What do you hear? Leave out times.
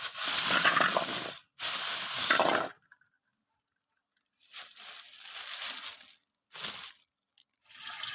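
Water running from a tap into a sink, in several short stretches broken by abrupt silences.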